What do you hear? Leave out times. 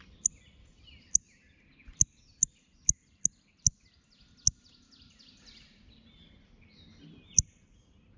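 Wild songbirds chirping and calling.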